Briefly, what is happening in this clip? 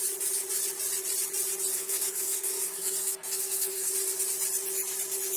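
Airbrush spraying paint: a steady airy hiss that starts suddenly and runs without a break, over a steady hum.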